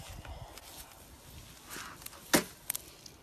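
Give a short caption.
Wooden nuc box and frames being handled.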